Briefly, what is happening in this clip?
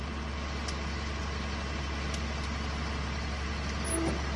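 New Holland skid steer engine running steadily.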